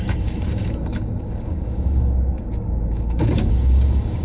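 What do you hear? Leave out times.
Low rumble inside a car cabin, swelling and easing a few times, with a few light clicks.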